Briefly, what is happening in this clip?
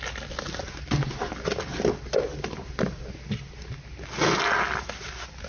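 A soapy sponge scrubbing a stainless steel sink full of suds, making irregular wet squelches and scrapes.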